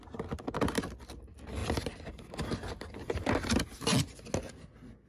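Hands opening a cardboard advent calendar door and handling the black plastic tray behind it: a run of irregular clicks, scrapes and crinkles, the loudest snap a little under a second in.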